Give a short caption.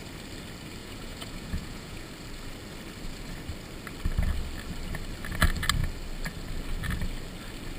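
Dirt bike rolling down a rough, dusty trail: wind rumbling on the microphone.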